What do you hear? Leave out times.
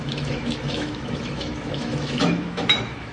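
Kitchen faucet running into a sink while drinking glasses are soaped and rinsed under it, with frequent sharp clinks and knocks of glassware against the sink and rack.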